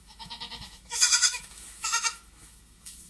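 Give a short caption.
A newborn goat kid bleating over and over for its mother.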